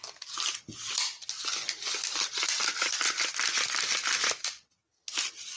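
Rapid run of clicking and rasping as the Husqvarna 444 SE's freshly rewound and greased recoil starter is worked by hand. It stops briefly near the end, then a short burst follows.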